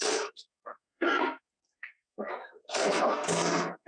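Handling noise close to the microphone: several short bursts of rustling and brushing, the longest near the end.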